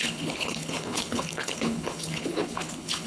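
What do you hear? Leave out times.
Close-miked chewing of creamy fettuccine pasta, a steady stream of small wet mouth clicks and smacks. A metal fork twirls pasta against a wooden platter now and then.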